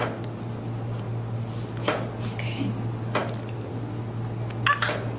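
Hands rubbing and kneading over the skin and shoulders during soft-tissue massage of the trapezius muscles: a few short scuffing strokes, about one every second and a half, over a steady low hum.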